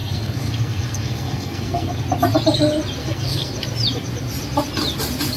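Chickens giving a few quiet clucks, with small birds chirping high in the background.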